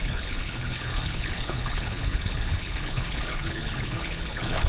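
Steady trickle of water running into a boat's live well, with a low rumble underneath.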